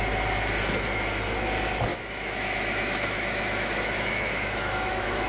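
Grapple truck's engine idling steadily, with a single thump about two seconds in.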